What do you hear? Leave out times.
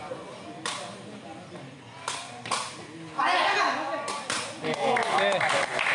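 A sepak takraw ball being kicked in a rally.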